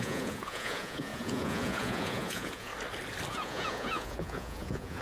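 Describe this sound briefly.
An Oru folding kayak launched off the beach into shallow water and paddled.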